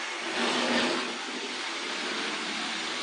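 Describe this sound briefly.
Tri-ang OO gauge model Class 31 diesel locomotive and coaches running on the track.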